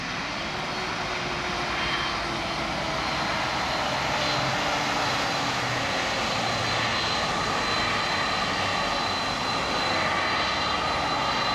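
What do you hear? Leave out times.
Taxiing jet airliners' engines running at idle. First a Boeing 737 gives a steady whine over a noisy rush.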